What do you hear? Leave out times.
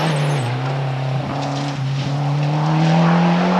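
Rally cars passing at full throttle, their engines revving up and dropping back at each gear change.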